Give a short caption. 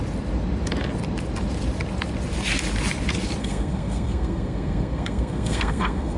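Sheets of printed paper rustling and shuffling on a desk as pages are flipped, with a few short crisp rustles.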